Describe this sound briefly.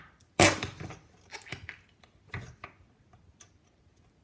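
Soft slime being squished and pushed by hand into a small container: a run of sticky clicks and squelches.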